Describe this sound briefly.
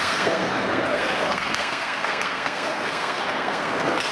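Ice rink sound during play: a steady hiss of skates on ice with occasional knocks of sticks and puck.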